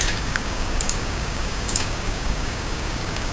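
A few faint computer mouse clicks, spread out over several seconds of near silence.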